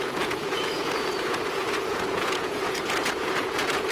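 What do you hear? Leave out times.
Steady road and wind noise from a moving road bicycle, picked up by a camera mounted on the bike, with a constant hum and quick rattling clicks throughout.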